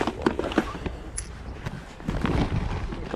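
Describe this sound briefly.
Handling noise: a plastic game case clicking and knocking as it is packed into a woven plastic shopping bag, with the bag rustling, over a steady low rumble.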